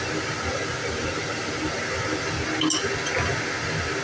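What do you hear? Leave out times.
Steady background hiss of kitchen room noise, with a few light clicks.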